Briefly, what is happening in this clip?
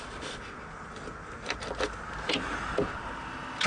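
A few light clicks and knocks.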